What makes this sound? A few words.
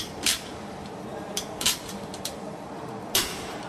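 metal stud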